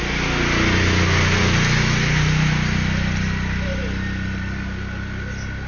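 A motor vehicle passing by. Its engine hum and road noise swell to a peak a second or two in, the engine's pitch drops as it goes past, and the sound slowly fades.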